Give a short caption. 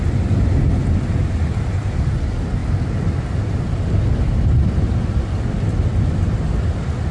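Thunder rumbling low and rolling through a steady hiss of rain during a summer heat thunderstorm.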